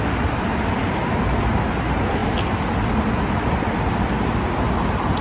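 Steady road traffic noise: an even low rumble with a hiss over it and no distinct events.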